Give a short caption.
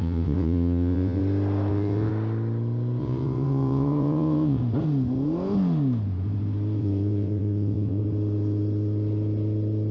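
2020 Suzuki Hayabusa's 1340 cc inline-four engine running under way, its pitch repeatedly rising as it accelerates and dropping at gear changes and off the throttle.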